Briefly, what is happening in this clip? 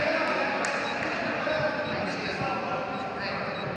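Spectators and coaches shouting and talking over one another in a gym during a wrestling bout.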